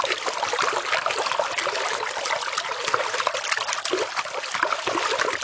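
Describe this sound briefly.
Steady trickling, bubbling water with fine crackle throughout.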